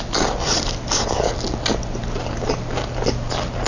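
Close-miked biting into and chewing a Turkish kebab wrap: crunching wrap and wet mouth sounds, a string of crisp crackles with the sharpest one near the end.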